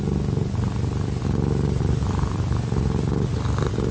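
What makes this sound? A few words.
cat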